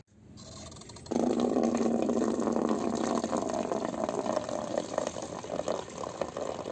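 Water running from an outdoor wall tap into a plastic bucket, filling it, with the flow turning strong about a second in.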